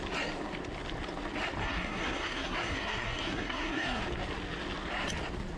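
Wind rushing over a GoPro action camera's microphone on a moving bicycle, with tyres running on a gravel forest road and scattered clicks and rattles from the bike.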